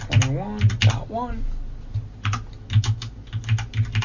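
Typing on a computer keyboard: a run of separate key presses.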